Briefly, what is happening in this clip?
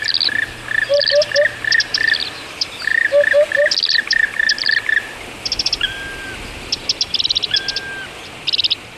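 Several wild birds calling and singing, with short high chirps and trills throughout.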